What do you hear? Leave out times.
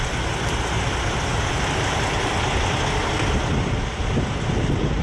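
Steady low rumble of idling diesel trucks with wind buffeting the microphone, broken by a few short knocks and clicks.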